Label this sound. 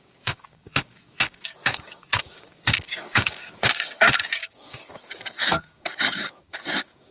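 shovel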